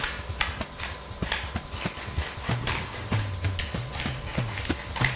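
Hand-twisted pepper grinder cracking peppercorns, a steady run of short sharp clicks, about three or four a second.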